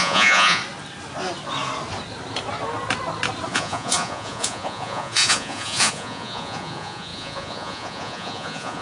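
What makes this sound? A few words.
fowl, eggshell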